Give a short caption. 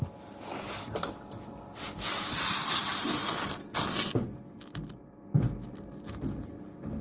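Crunching, scraping and knocking handling noise.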